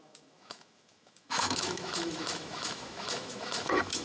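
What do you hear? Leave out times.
Airsoft rifle fired in single shots.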